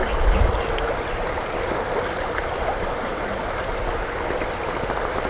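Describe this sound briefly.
Shallow rocky stream running and splashing close to the microphone.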